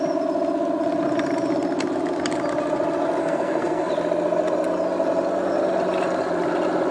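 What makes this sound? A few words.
RC tank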